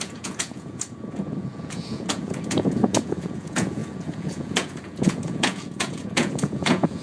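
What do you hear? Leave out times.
A cobia being clubbed on a wooden boat deck.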